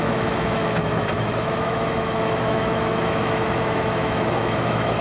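Heavy diesel engines of a wrecker tow truck and a Caterpillar 963C track loader running steadily during a winch pull, with a constant whine over the engine sound.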